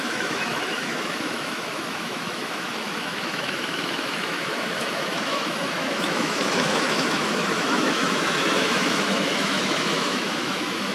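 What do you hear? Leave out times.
Steady background road-traffic noise with no distinct single event.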